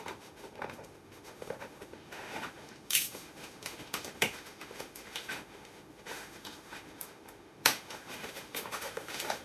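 Small cardboard box being handled and pried open by hand, with its flaps and packing rustling and scattered clicks and taps. Two sharper, louder clicks come about two and a half seconds in and about seven and a half seconds in.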